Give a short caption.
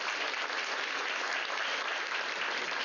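Audience and panel applauding steadily, closing a lecture.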